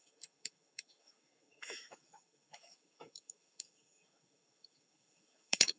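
Plastic and metal Beyblade Zero-G spinning-top parts being handled and fitted together: faint scattered clicks and a short rustle, then a couple of sharp clicks about five and a half seconds in as the parts are pressed together. A loud noisy burst starts right at the end.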